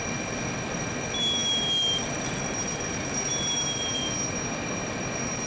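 Steady motor noise of fire apparatus on the fireground: a constant rumble with thin high whines over it, and a short, slightly falling high beep about every two seconds.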